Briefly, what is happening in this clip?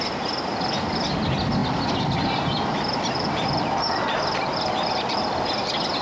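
Insects trilling steadily with a high pulsing buzz, with scattered faint chirps.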